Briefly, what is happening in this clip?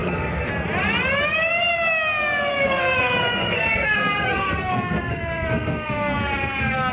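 Vintage 1960 ambulance siren sounding in a repeating cycle: the pitch sweeps up quickly.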